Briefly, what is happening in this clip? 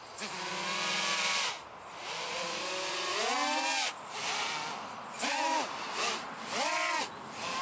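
Electric motors and propellers of a small 220mm 3D quadcopter with bidirectional props and ESCs, in flight. The whine rises and falls in pitch again and again with short throttle bursts, broken by a few quieter moments.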